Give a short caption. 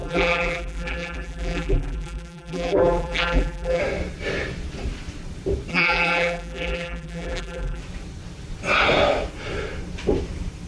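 A man's hard breathing and forceful exhales while doing T-bar squats with a plate-loaded barbell.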